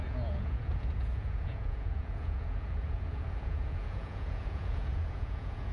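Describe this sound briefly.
Inside the cabin of a 1958 Edsel Citation under way: a steady low rumble of engine and road noise.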